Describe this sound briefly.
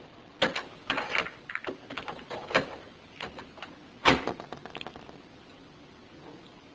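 Scattered sharp clicks and knocks of objects being handled, with quiet gaps between.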